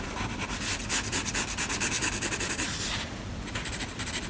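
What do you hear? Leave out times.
Pencil shading on drawing paper: faint, rapid back-and-forth scratching strokes as the lead fills in dark areas.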